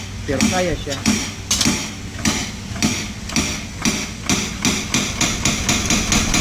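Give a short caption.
Repeated sharp metal-on-metal strikes of a hand-held steel block driven down onto a fan motor's shaft to knock it out of its ball bearing, which is supported on drilled steel plates.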